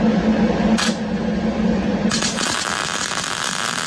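Wire-feed MIG welder arc crackling as it burns a plug weld into a drilled hole through layered sheet steel, filling the hole. A brief crackle about a second in, then a steady, even crackle from a little after two seconds, over a low steady hum.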